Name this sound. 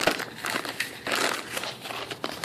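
snack bag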